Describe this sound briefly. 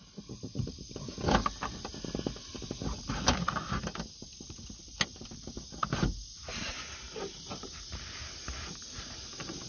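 Irregular clicks, knocks and scrapes of a plastic trim tool prying at a Cadillac STS's top dashboard panel and its clip tabs.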